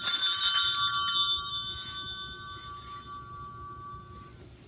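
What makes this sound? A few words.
altar bell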